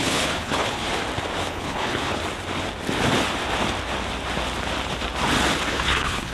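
Nylon tent fabric and a plastic groundsheet rustling as the tent is folded and rolled up by hand, in uneven swells with a few louder handlings.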